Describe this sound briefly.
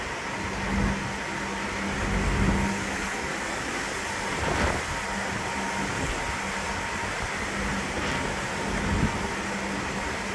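Ferry's engines humming steadily, with a low note that drops out and returns, while gusts of a stiff breeze buffet the microphone in repeated low rumbles.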